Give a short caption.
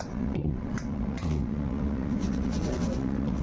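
Steel pot knocking and scraping against a stainless-steel mesh strainer, with several short metallic clinks, as boiled rice is tipped out and its starchy water drained, over a steady low hum.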